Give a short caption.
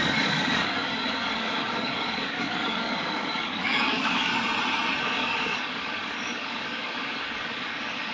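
Electric food processor switched on and running steadily, its motor whine over the blade churning raw chicken and carrot into a paste for chicken nuggets.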